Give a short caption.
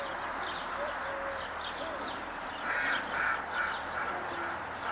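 Outdoor birdsong: small birds chirping throughout over a steady background rush.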